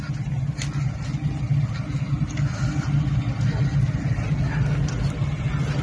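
Suzuki Vitara's engine idling steadily close by, a low even drone.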